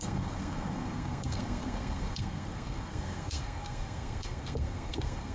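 Small plastic dice being picked up and set down against one another: a few faint, scattered clicks over quiet room tone, the sharpest about three and a half seconds in.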